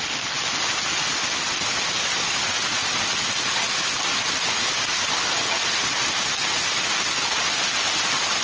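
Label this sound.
rain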